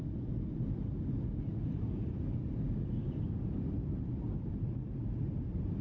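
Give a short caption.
Boeing 757-300's twin turbofan engines at takeoff thrust, heard from inside the cabin over the wing: a loud, steady low rumble through the takeoff roll and into liftoff.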